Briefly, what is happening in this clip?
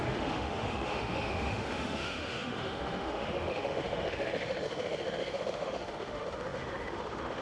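LGB-scale (1:22.5) model trains running on the layout's track: a steady rolling rattle of wheels on rail, with faint high squealing glides.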